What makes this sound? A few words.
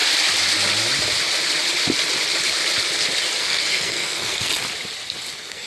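stream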